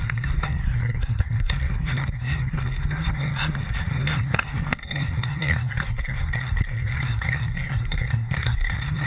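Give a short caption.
Mountain bike riding down a rough trail: a steady, loud rumble of wind and tyre noise with scattered knocks and rattles.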